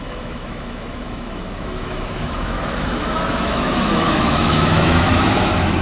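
A Renault Scénic minivan driving past close by, its engine and tyre noise swelling to a peak about five seconds in.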